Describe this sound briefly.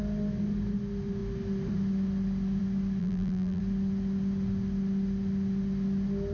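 Ferrari 458 Italia's V8 engine running steadily at highway cruising speed, heard from inside the cabin over low road noise, its pitch shifting slightly a few times.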